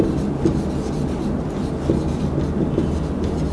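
Marker pen writing on a whiteboard: short squeaking and rubbing strokes as letters are drawn, over a steady low hum.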